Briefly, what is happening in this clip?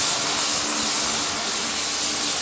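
Kärcher electric pressure washer running: the loud, steady hiss of the water jet blasting a garden chair and the patio slabs, over the steady hum of the machine's motor and pump.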